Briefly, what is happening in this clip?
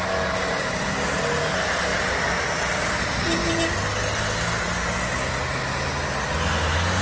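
A convoy of Trabant cars driving past one after another, their small engines running and shifting in pitch as each car goes by, with a few louder passes.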